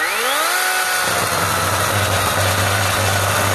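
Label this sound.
chainsaw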